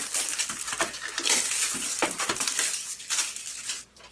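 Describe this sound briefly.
Foil wrappers of baseball card packs crinkling and tearing as they are ripped open by hand, in repeated crackly spells with sharp snaps.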